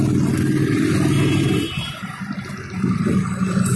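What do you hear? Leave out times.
Motorcycle engine running with a rapid low throb.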